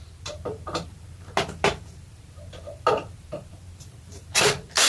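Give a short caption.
Cordless drill driving deck screws into the wooden legs of a hive stand. It starts with a few short bursts.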